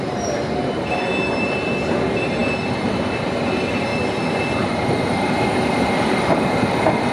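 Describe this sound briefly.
London Underground District line S7 Stock train running past over pointwork, with a steady rumble and clatter of wheels on rail. Its wheels squeal in high whistling tones that come and go.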